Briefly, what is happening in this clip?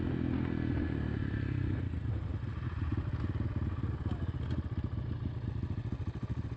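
2021.5 GPX FSE 250 E dual-sport dirt bike's 250 cc single-cylinder engine running under way.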